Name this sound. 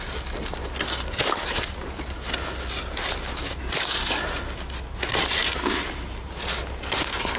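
whittling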